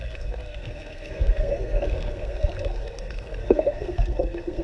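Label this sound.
water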